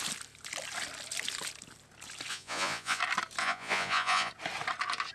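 Water poured from a bucket into a plastic poultry drinker, splashing briefly at first, then a run of clicks and knocks as the plastic drinker is handled and lifted.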